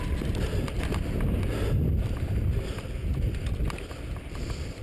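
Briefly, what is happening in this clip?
Mountain bike descending a rocky dirt singletrack: wind buffeting the camera's microphone over tyres rolling on dirt and rock, with the bike knocking and rattling over bumps.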